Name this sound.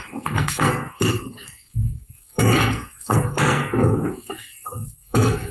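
spatula on pan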